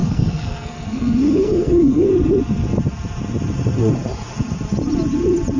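A man's voice murmuring without clear words, in two stretches with a short pause between, over a steady low rumble.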